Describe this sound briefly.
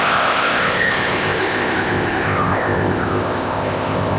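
Supercharged 2005 Ford Mustang 4.0-litre V6 on a chassis dyno winding down after a full-throttle pull.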